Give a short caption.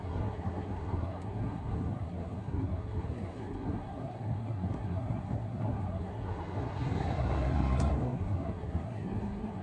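A semi-truck driving at road speed.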